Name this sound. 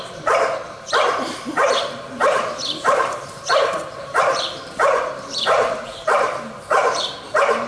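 dog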